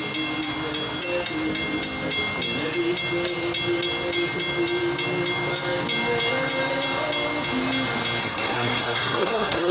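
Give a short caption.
Metra bilevel passenger coaches rolling past over a grade crossing: a steady rumble of wheels on rail with wavering whining tones, and a repeating ring that fits the crossing bell.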